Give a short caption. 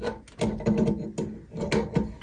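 A wrench being worked on a bidet water-supply fitting, tightening it in short turns.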